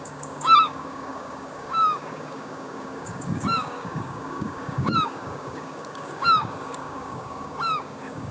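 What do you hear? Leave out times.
A flock of estuary birds calling.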